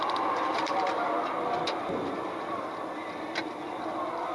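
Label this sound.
car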